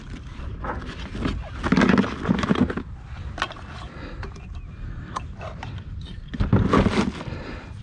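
Handling noise: irregular clusters of clicks, knocks and rustles, loudest in three bursts, over a low rumble.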